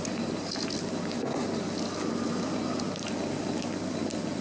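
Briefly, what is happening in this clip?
British lilac shorthair kittens licking and washing each other up close: small, irregular wet tongue clicks and smacks.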